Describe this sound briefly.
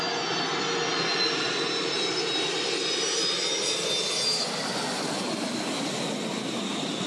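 Fokker 100 jet airliner's rear-mounted turbofan engines, landing and rolling along the runway.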